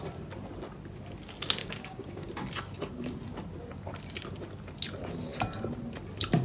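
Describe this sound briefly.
Close mouth sounds of eating a spoonful of rice and curry-fried shellfish.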